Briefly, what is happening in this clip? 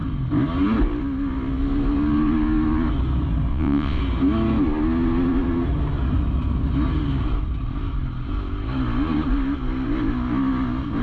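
KTM motocross bike's engine being ridden hard, its pitch climbing and dropping again and again as the throttle is opened and closed.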